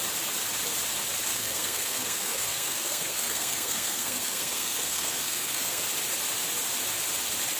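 Steady, even rush of running water, floodwater flowing over the ground.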